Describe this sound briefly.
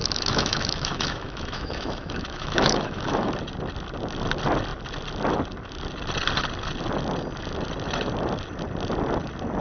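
Bicycle ridden along a rough dirt track: steady tyre and road noise with frequent irregular knocks and rattles as the bike jolts over bumps.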